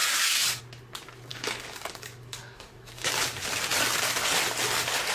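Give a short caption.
Thin protective plastic wrapping being peeled and crinkled off an air purifier's front panel.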